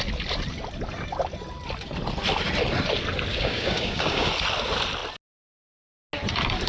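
Wind buffeting the microphone over water splashing and thrashing as a hooked bluefin tuna is gaffed at the boatside and hauled aboard, with scattered knocks and clicks. The sound cuts out completely for about a second just after the middle.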